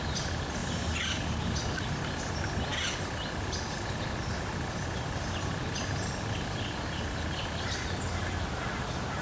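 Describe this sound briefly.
Acorn woodpecker pecking a palm trunk.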